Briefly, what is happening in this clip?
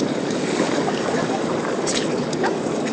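Steady wash of water and wind at the shoreline.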